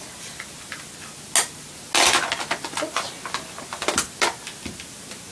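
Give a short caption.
Plastic makeup cases being handled and opened: a string of sharp clicks and clatters.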